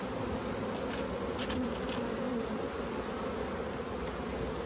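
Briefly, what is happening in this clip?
Honeybees buzzing steadily over an opened brood box, the even hum of a colony exposed during an inspection.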